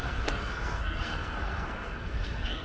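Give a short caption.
Open-air ambience: faint voices of other people in the stone theatre, heard a few times, over a steady low rumble.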